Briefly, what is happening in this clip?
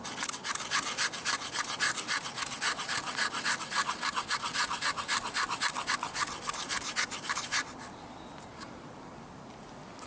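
A knife being batoned down through a thin stick with a wooden baton: a run of about ten sharp wooden knocks, a short pause.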